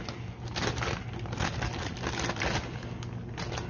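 Irregular crinkling and rustling from a plastic bag of shredded lettuce salad mix being handled as the leaves are tipped into a bowl.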